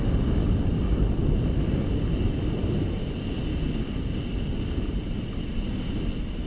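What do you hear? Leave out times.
Airflow buffeting a pole-mounted action camera's microphone during a tandem paraglider flight, a loud, steady, low rumbling wind noise.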